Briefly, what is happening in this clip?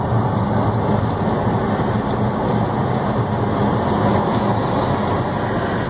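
Steady road noise of a car driving at cruising speed, heard from inside the cabin: tyres on pavement and engine hum running evenly.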